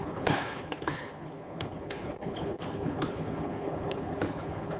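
Metal spoon clinking against a ceramic soup bowl while eating noodles: about seven sharp, separate clinks, over a steady background hum.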